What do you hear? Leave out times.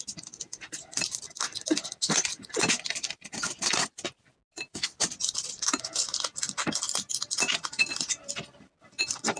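Foil blister packs crinkling and popping as capsules are pushed out through the foil, with capsules clicking and tapping as they drop into a ceramic bowl.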